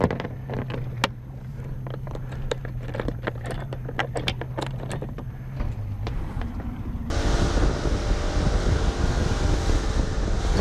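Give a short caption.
Anchor chain rattling and knocking as it is hauled over the bow, over a steady low hum from the idling outboard.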